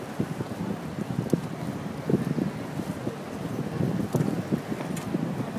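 Wind buffeting a phone's microphone outdoors: irregular low rumbling gusts that swell and drop several times, over faint street ambience.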